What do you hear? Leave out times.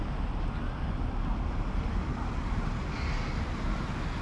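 Wind buffeting the microphone in a steady low rumble, mixed with road traffic noise.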